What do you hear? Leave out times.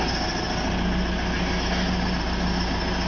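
Farm tractor's diesel engine running steadily at low revs.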